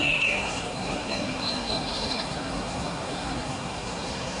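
Small birds chirping over a faint, steady outdoor background hiss, with a quick run of falling chirps near the start and fainter calls about two seconds in.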